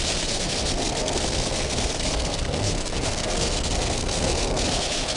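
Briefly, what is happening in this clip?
Go-kart engine running at racing speed on track, mixed with heavy wind noise on the onboard camera's microphone, at a steady level.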